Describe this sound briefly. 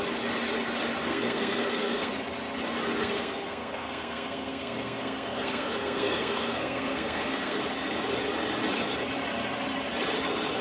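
Metal lathe turning a 12L14 steel pin, the tool cutting steadily with a scratchy scraping of chips over the running motor and spindle.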